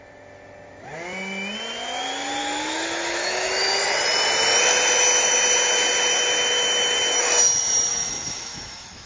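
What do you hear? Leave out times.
Whistle-modified 70 mm electric ducted fan on an RC jet, heard from a camera on the plane. It hums quietly at idle.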